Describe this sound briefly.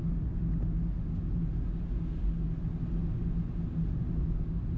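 Steady low rumble of a car's engine and tyres on a wet road, heard from inside the cabin while driving at an even speed.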